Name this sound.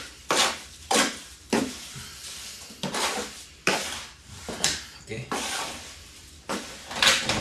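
cement mixing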